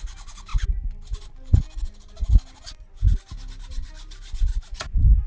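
A 3D-printed plastic part being rubbed back and forth along a flat metal file, a series of uneven scraping strokes about once a second, smoothing the printed surface.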